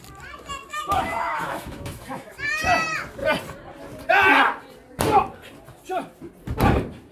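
Spectators shouting and yelling around a wrestling ring, children's voices among them, with a high yell about two and a half seconds in. A heavy thud near the end comes as a wrestler is taken down onto the ring canvas.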